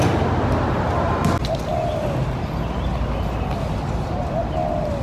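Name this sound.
bird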